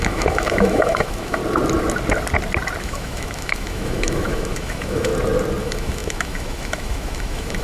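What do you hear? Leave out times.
Muffled underwater sound picked up by a submerged camera while snorkeling.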